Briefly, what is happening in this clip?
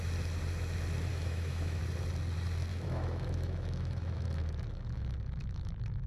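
Thorp T-18's piston engine and propeller running, heard through a wing-mounted camera with air rushing over it as the airplane flies a loop attempt.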